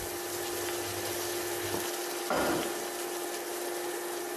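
Induction cooktop humming steadily under a faint frying hiss from the pan of beef and onions. A single dull knock comes about two and a half seconds in.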